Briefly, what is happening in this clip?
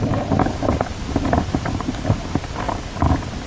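Signal crayfish moving about inside a plastic mesh trap, heard underwater.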